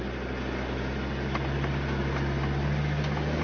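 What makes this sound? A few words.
car engine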